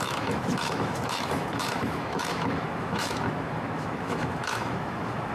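Small ratchet with an 8 mm socket clicking in short back-and-forth strokes as it tightens a hose clamp on the intake tube. The clicks come in quick runs for about three seconds, then thin out to a few.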